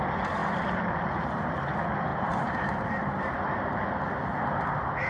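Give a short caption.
Steady rushing background noise.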